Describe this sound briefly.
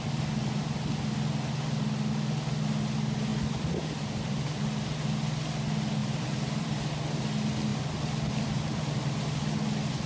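Motorboat engine running steadily at cruising speed.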